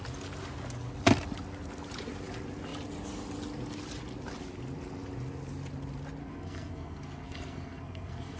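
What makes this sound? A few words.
motorboat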